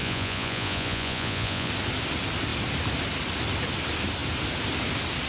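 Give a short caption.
Steady light rain, an even hiss strongest in the upper range.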